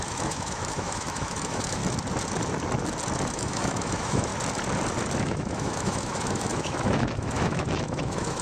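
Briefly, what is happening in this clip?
Steady wind rush over the microphone mixed with tyre noise on asphalt as a bicycle coasts downhill at speed.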